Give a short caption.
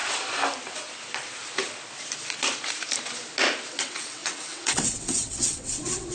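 Hands working bread dough in a large aluminium basin.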